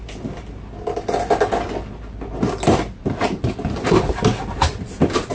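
Cardboard box being opened by hand: the top flaps pulled open with a run of scrapes and taps, and two sharp cardboard snaps about two and a half and three and a half seconds in.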